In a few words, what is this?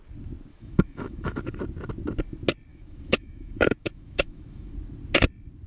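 camera rig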